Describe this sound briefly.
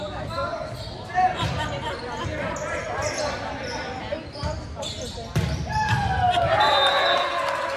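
A volleyball rally in an echoing school gym: the ball is struck with sharp slaps amid players' calls and shouts.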